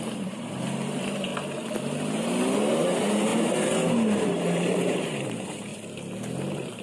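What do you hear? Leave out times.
Off-road 4x4 SUV engines revving up and down as they climb a muddy forest track.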